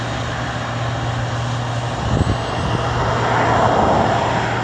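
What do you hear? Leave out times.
Traffic on a busy main road: a steady low engine drone.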